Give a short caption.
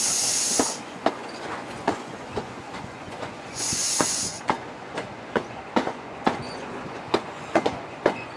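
An HST (InterCity 125) coach's wheels clicking over rail joints as the train runs into a station, over steady rushing noise past the open window. Several short high-pitched wheel squeals break in.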